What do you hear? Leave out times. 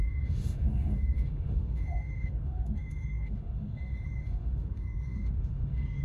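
Car cabin noise while driving: a steady low rumble of engine and tyres on the road.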